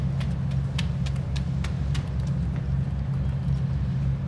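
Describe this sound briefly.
A steady low drone throughout, with irregular sharp taps of footsteps on a wooden boardwalk.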